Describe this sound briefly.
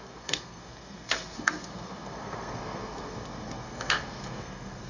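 A handful of sharp, irregular clicks and taps as a wire connector and clip are fitted to an ATV's starter motor terminal to hot-wire it.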